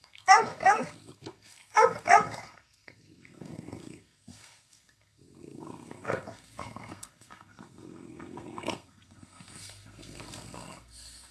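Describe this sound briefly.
A pit bull and a miniature pinscher growling and barking in play over a rubber chew toy.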